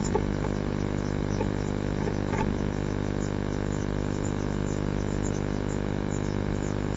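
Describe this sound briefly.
Steady electrical hum from the nest-box camera's audio, with faint high ticks over it and a few soft knocks.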